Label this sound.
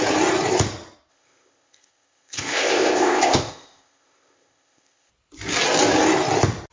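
power tool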